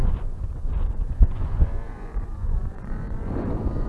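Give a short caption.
Large radio-controlled model plane's engine droning in flight, its pitch shifting up and down a few times as it passes and changes throttle, over a low wind rumble on the microphone.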